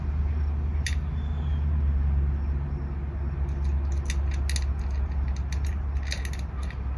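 Cat eating from a bowl: scattered small clicks and ticks of chewing and the bowl, over a steady low rumble that fades toward the end.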